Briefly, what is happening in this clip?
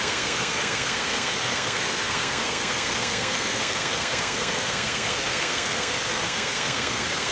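Small rock waterfall pouring into a garden pond: a steady, unbroken splashing rush of falling water.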